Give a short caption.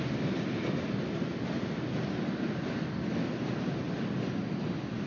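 Freight train of covered hopper cars rolling steadily across a steel truss bridge: a continuous rumble of wheels on rail.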